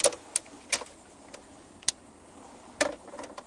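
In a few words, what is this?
awning rods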